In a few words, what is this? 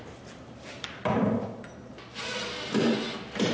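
cordless drill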